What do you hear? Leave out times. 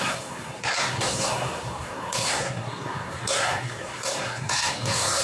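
Black plastic slotted spatula scraping and stirring chunky vegetables and beans around a nonstick wok, in irregular strokes.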